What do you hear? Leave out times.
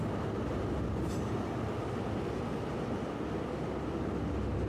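Diesel freight train pulling away past the listener.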